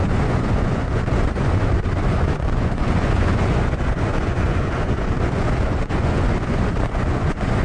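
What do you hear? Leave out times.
Loud, steady wind buffeting on the microphone of a scooter riding at highway speed, about 77 km/h, with scooter and road noise underneath as a constant low rumble.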